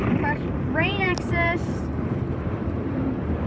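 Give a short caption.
Belanger tunnel car wash heard from inside the car.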